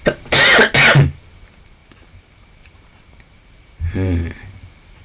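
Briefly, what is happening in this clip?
A man coughing.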